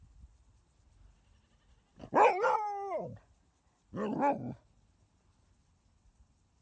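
A dog barking twice at a hedgehog rolled into a ball. The first bark is long and drops in pitch, and a shorter one follows about two seconds later.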